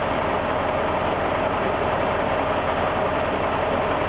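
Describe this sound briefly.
The diesel engine of an old Brossel-built railcar idling steadily while the railcar stands still.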